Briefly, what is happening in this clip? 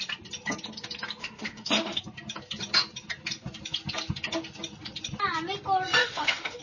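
Scattered light clinks and knocks of a metal spoon and stick against metal cooking pots while jalebis are turned in sugar syrup and lifted out of oil. Indistinct voices, one a child's, come and go in the background.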